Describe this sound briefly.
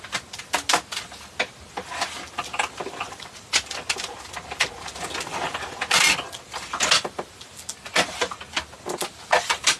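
Embossing folder being cranked through a die-cutting and embossing machine.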